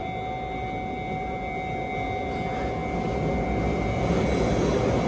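Subway train approaching through the tunnel into an underground station: a rumble that grows steadily louder through the second half, over a steady electrical hum.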